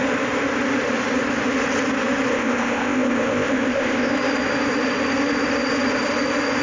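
A colony of Asian honeybees (Apis cerana) buzzing steadily as a dense swarm, stirred up while their nest is broken open and handfuls of bees are scooped out by hand.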